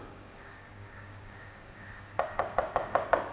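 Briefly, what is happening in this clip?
A marker tapping and scraping on a writing board in short strokes.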